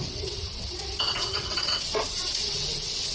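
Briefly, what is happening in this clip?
Shredded chicken, onions and spices sizzling in butter in a frying pan, a steady hiss, while a silicone spatula stirs them.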